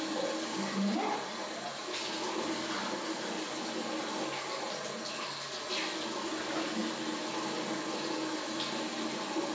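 Bathroom tap running steadily into a sink at the end of tooth brushing, with a few faint clicks and splashes.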